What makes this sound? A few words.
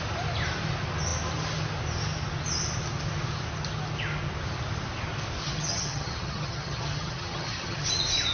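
animal calls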